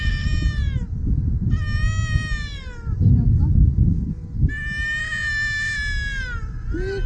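A young child crying in three long wails, each holding its pitch and then falling away at the end, over wind rumbling on the microphone.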